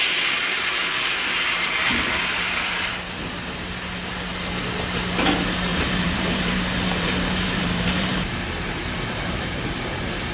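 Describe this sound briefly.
Norfolk & Western Class J 611 steam locomotive venting a loud, steady hiss of steam.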